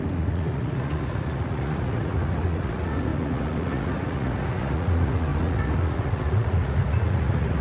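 Cabin noise of a high-speed train running at speed: a steady low rumble and hum, growing a little louder about halfway through.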